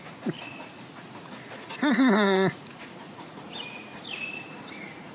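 A single loud, drawn-out vocal cry lasting under a second, about one and a half seconds in, with faint high chirps before and after it.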